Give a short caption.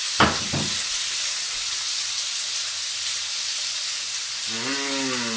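Bacon strips sizzling steadily in a frying pan.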